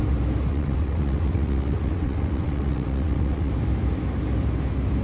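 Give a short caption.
EG2Tv Ivolga electric train running, heard from inside the car: a steady rumble of the running gear on the track with a steady low hum.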